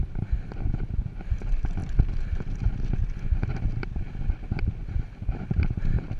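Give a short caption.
Mountain bike ridden over a dirt trail: a steady low rumble of tyres and wind on the microphone, with scattered clicks and rattles from the bike as it rolls over bumps.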